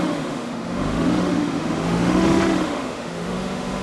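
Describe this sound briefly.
JCB 3DX Super backhoe loader's diesel engine revving up and down as the machine works.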